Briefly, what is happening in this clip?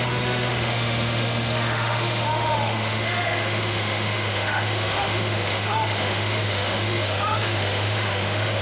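Ford TW-20 tractor's turbocharged six-cylinder diesel engine running steadily under heavy load as it pulls a sled down the track.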